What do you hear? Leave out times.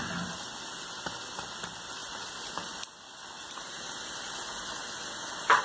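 Bolinhos de chuva (dough balls) deep-frying in hot oil in a pan: a steady, soft sizzle.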